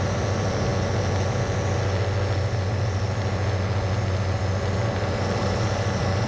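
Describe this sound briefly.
Beaver RX 550 ultralight's two-stroke engine and pusher propeller running steadily in flight.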